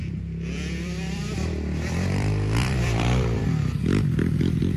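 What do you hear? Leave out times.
Small kids' motocross bike engine revving up and down as it is ridden, its pitch repeatedly dropping and climbing again through the corners.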